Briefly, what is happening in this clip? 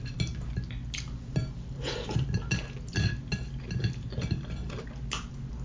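Eating by hand: irregular wet smacks and clicks of chewing and lips, with fingers and long nails tapping on a plate while she picks up food.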